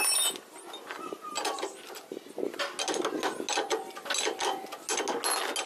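A steel spanner clinking and clicking on the check nut of a tractor's front wheel hub as the nut is turned down after the hub and bearings are refitted: one loud ringing clink just after the start, then a run of quicker metal clicks, two or three a second.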